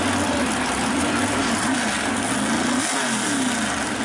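Duramax diesel engine of a mud-racing mega truck revving under load as the truck jumps and lands in the mud, its pitch wavering up and down and dipping about three seconds in.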